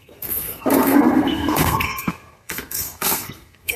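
Badminton doubles rally: a series of sharp racket strikes on a shuttlecock, spaced irregularly, with scuffling movement on the court in between.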